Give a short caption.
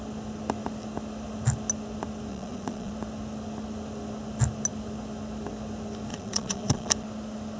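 Steady low electrical hum with scattered light clicks and taps from a smartphone being handled and its screen tapped.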